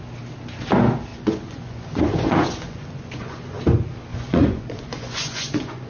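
Books being handled and stacked: several thumps as hardcovers and paperbacks are set down on piles, then the rustle of covers sliding against each other near the end.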